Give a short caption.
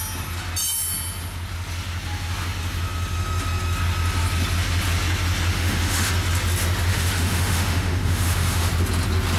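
Train of flatcars and a many-axled heavy-load car rolling past: a steady low rumble of wheels on rail.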